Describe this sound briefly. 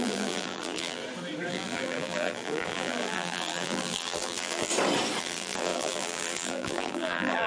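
Radio-controlled monster trucks racing, their motors and tires running under the steady chatter of people in a large hall.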